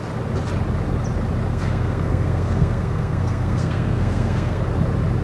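Low, steady rumble of a ship's diesel engines in the harbour, growing louder about half a second in and then holding, with a few faint, short high sounds above it.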